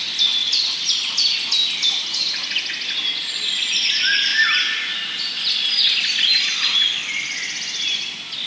Sudeikiai, Lithuania, at Alausas lake
birds and everything at the lake